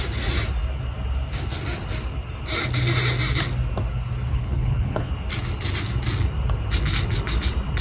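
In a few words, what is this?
servo motor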